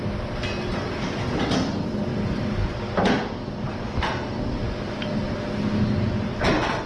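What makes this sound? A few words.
metal knocks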